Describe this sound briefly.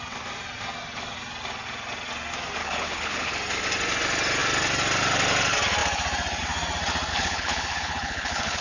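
A small single-cylinder engine running at idle.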